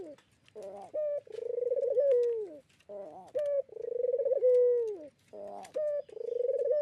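White Barbary dove (puter) giving its bow-coo: about three rolling coos, each opened by short notes and ending in a downward slur, repeated about every two and a half seconds.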